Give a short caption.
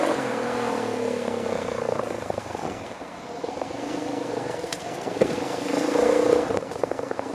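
Dirt bike engine running on a rough woods trail, revving up and down with the throttle, with clatter from the bike over uneven ground.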